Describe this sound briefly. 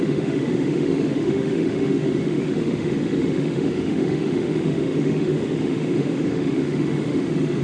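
Steady cabin noise of a Jetstar Airbus airliner in flight during its descent, heard inside the cabin at a window seat: an even, low-pitched drone of engines and airflow that does not change.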